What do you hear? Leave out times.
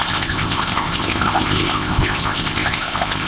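Shallow woodland creek trickling and gurgling over rocks, with a steady high insect drone of katydids singing in the background.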